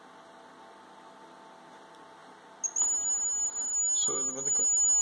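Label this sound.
buzzer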